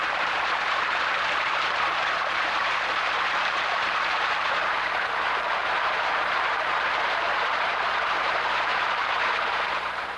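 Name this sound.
stream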